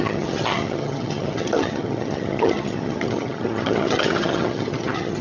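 Chalk tapping on a blackboard: a few short clicks about a second apart, over steady room noise.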